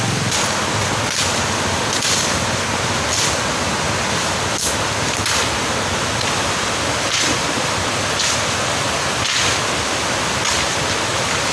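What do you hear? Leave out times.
Steady rushing forest background noise.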